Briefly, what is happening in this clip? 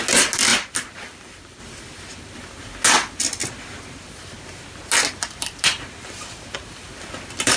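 A black down jacket's nylon shell and seams being torn apart by hand, stitches snapping in short bursts of sharp pops. There are five bursts.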